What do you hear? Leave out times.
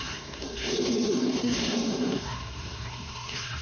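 A sponge scrubs the inside of an unglazed clay pan with salt, in rapid back-and-forth rubbing strokes, scouring off stuck-on food residue.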